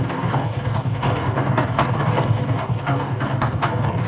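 A taxi's engine running, a steady low hum with irregular rattling clicks several times a second.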